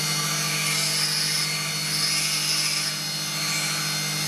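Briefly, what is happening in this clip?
Rotary jade-carving handpiece with a fine point bit grinding detail into a green jade bowl: a steady motor hum, with a higher gritty grinding that comes and goes as the bit bites into the stone.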